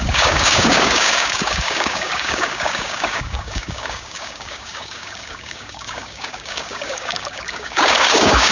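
A Doberman pinscher splashing in shallow water as it lunges at fish: a burst of splashing that dies away over the first few seconds, a quieter stretch of lapping water, then a sudden loud splash near the end.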